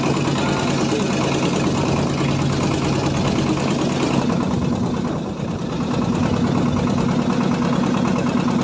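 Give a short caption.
A small wooden fishing boat's engine running steadily while the boat is under way.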